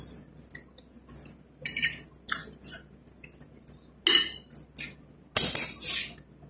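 Metal spoon and fork clinking and scraping on a ceramic plate while eating rice and chicken, in short irregular bursts, the loudest a little before five and a half seconds in.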